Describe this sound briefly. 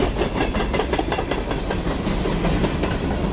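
Freight cars of a mixed train (hoppers, tank cars and boxcars) rolling past at speed: a steady rumble with the rhythmic clickety-clack of steel wheels over rail joints.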